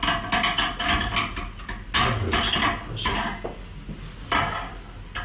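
Clinks and knocks of metal kitchenware being handled: a stainless steel cream siphon being filled, closed and set into its metal wire stand, with a sharp knock about one and a half seconds in and another near the end.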